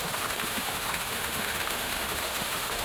haan, neuer markt, stadtbrunnen - haan, neuer markt, stadtbrunnen 2
zweite aufnahme des brunnens, diesmal mit direktmikrophonierung, mono
- soundmap nrw
project: social ambiences/ listen to the people - in & outdoor nearfield recordings